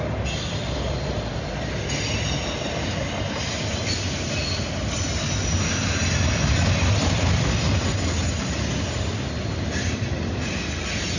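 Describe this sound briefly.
Double-stack container well cars rolling past on a curve: a steady rumble of wheels on rail.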